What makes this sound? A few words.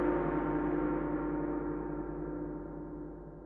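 gong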